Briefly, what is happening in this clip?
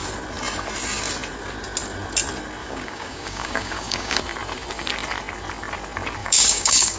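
Metal tongs clinking and scraping against the side of a stainless steel pot while stirring spaghetti in boiling water.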